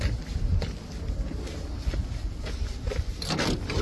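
Footsteps on a gravel lot with faint scattered ticks, over a low rumble of wind and handling noise on a handheld phone microphone.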